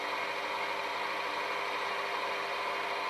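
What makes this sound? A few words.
stand mixer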